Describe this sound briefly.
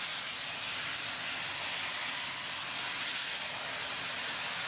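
Small jet turbines of a flying jet suit running steadily: a loud, even rushing hiss.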